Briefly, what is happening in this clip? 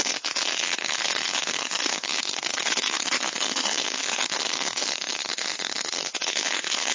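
Compact router running and cutting a deep mortise in wood: a steady dense noise from the motor and spinning bit, shot through with constant rapid crackling as chips are cut away.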